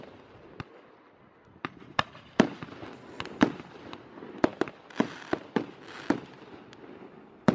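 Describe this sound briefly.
Aerial firework shells bursting: about twenty sharp bangs at irregular intervals, some in quick clusters, over a steady background crackle.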